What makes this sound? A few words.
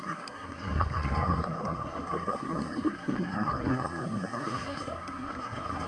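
scuba bubbles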